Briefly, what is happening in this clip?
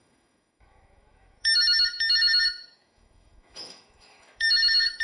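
Telephone ringing in a double-ring pattern.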